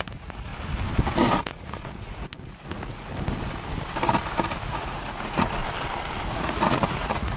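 Snowboard sliding and scraping through snow, an even hiss with scattered crackles as the board kicks up spray.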